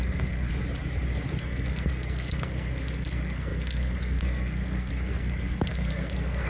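Wood campfire crackling, with scattered small pops over a steady low rumble and one sharper pop about five and a half seconds in. A soft hiss comes in near the end.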